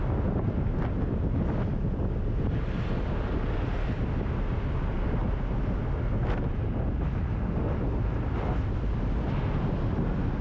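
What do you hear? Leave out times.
Steady wind buffeting on the microphone of a camera riding on a moving motor scooter: a dense, even rumble of rushing air.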